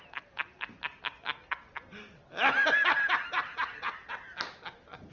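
A man's rapid staccato laughter, about six short bursts a second, with a louder burst of laughing about two and a half seconds in.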